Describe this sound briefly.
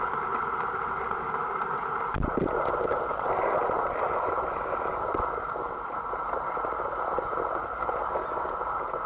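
A Gauge 1 model train running along its track, heard from on board: a steady running whine with wheels rattling over the rails. There are a few sharp knocks.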